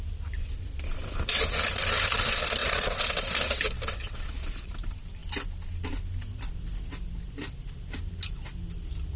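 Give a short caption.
Close-up eating sounds of a person eating tortilla chips and salad.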